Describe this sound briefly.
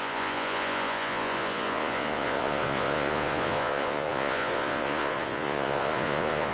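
Four F/A-18 Hornet fighter jets flying past in close formation, their jet engines making a loud, steady rushing noise.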